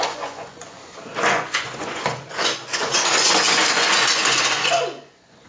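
Build or Boom game's toy building blocks being tipped out of the box onto a wooden table: a dense clatter of many small pieces knocking together, building after the first second and stopping about five seconds in.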